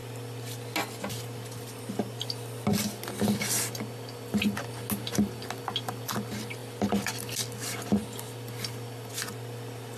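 Scattered light clicks and knocks of a measuring cup and a cocoa tin being handled on a kitchen counter, over a steady low hum.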